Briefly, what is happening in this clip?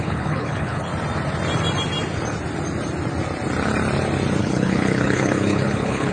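Road traffic from a moving vehicle: car and motorcycle engines running steadily, with voices mixed in.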